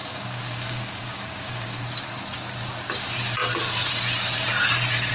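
Bell peppers sizzling in oil in a frying pan, with a steady low hum under the hiss. Two sharp clicks, about three and three and a half seconds in, as a utensil knocks against the pan while the peppers are lifted out.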